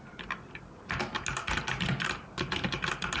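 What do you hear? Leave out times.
Typing on a computer keyboard: rapid runs of key clicks broken by short pauses.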